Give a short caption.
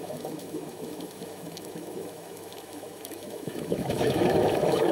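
Scuba diver breathing through a regulator underwater.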